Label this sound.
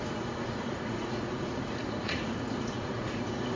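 click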